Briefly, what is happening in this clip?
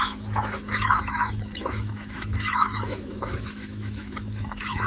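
Soft, snowy freezer frost being scraped and crunched in short, irregular strokes, over a steady low hum.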